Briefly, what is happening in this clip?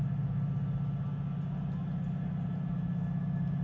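Class 68 diesel-electric locomotive's Caterpillar V16 engine under power, a steady low drone.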